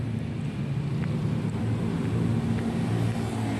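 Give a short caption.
Steady rumble of road traffic, with passing cars and motorcycles.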